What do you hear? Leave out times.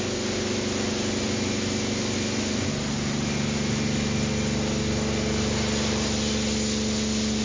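Tammermatic T700 Lux gantry car wash running its touchless program: water jets hissing over the car with a steady pump hum underneath.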